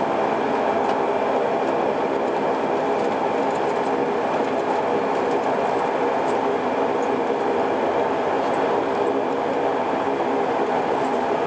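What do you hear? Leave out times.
Saab 340B's twin General Electric CT7 turboprop engines and propellers running as the airliner taxis after landing: a steady drone with several held tones, heard inside the cabin.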